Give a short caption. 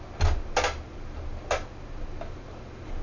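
Scattered sharp clicks and knocks from a small network appliance's case being handled and opened up by hand, about eight in all.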